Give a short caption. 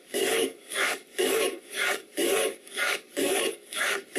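Wooden grooving plane cutting a groove along the edge of a thin board.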